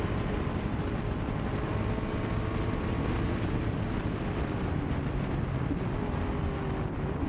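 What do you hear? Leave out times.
1968 Corvette race car's V8 running hard, heard onboard with wind rushing over the microphone.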